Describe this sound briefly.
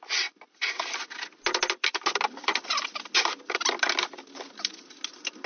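Timber frame parts knocking and clattering as mortise and tenon joints are pushed together in a dry fit, a long run of separate sharp knocks with a couple of rapid rattling runs.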